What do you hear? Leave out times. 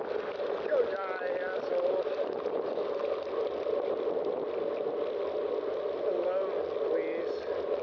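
Wind and road noise from a moving bicycle on a city street, with passing car traffic.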